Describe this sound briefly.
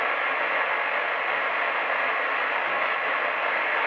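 Medium-wave AM radio reception: a steady band of static hiss, cut off above about 4 kHz, with faint steady tones mixed into it.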